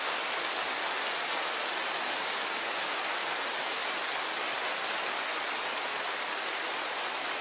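Large crowd applauding: many hands clapping at once in a dense, steady sound that holds without a break.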